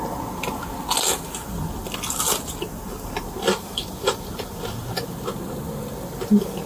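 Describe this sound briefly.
A person biting and chewing pepperoni pizza close to the microphone: scattered small crisp clicks.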